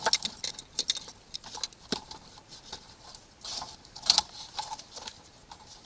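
Scattered light metallic clinks and rattles as a flexible-shaft drain cleaner's chain-knocker head and its cable are handled around the sink drain pipes, over a steady background noise.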